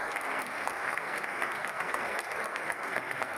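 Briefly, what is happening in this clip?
Large audience applauding, a steady, dense clapping of many hands.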